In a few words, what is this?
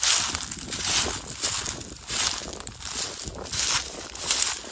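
footsteps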